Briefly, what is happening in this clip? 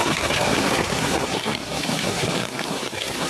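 A sudden torrential downpour hitting the sea surface and a small boat: a dense, steady hiss of heavy rain, peppered with many drops striking close by.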